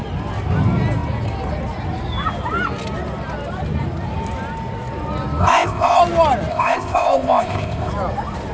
LA - martin luther king memorial parade at crenshaw / martin luther king jr, spectators and water sellers
CA, USA, 20 January, 13:30